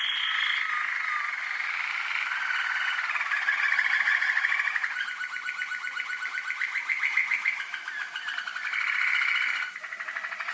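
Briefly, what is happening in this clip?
Young Waterslager (Malinois) canaries singing: a continuous run of rapid trills and rolls.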